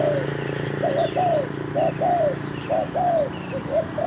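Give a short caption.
Spotted dove cooing over and over in quick repeated phrases, with faint chirps of small birds above it.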